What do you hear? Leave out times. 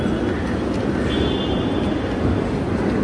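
Airport luggage trolley rolling and rattling over paved ground, against a steady background of traffic.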